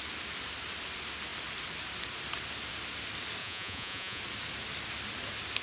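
Steady rain falling on leaves, an even hiss, with a few faint sharp ticks, the clearest near the end.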